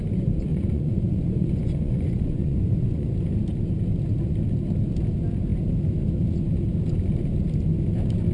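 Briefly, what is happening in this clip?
Steady, low cabin rumble inside a Boeing 777-200ER on final approach: engine and airflow noise with the flaps extended, unchanging throughout.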